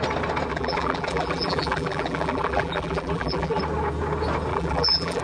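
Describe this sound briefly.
Excavator's diesel engine running steadily.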